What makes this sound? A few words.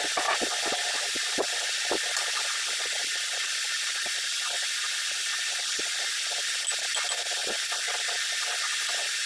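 cutlery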